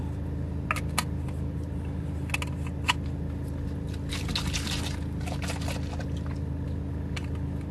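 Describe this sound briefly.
Steady low hum of a car running while it is parked.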